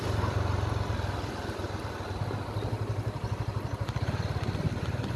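Honda CB300F Twister's single-cylinder engine running at low revs as the motorcycle is ridden slowly through a turn, its exhaust beating in a steady low pulse.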